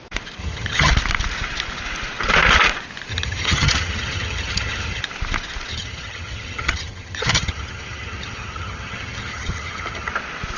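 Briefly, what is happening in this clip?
Mountain bike riding fast down a dirt trail, heard from a camera on the rider.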